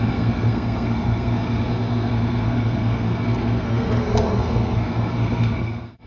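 An electric fan running with a steady low hum and an even hiss.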